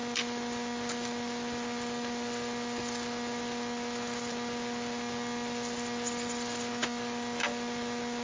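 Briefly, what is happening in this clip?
Steady electrical hum, one low tone with a stack of higher overtones, with a few sharp clicks and short scrapes from parts being handled.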